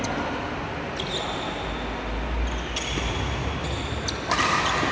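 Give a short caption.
A badminton doubles rally.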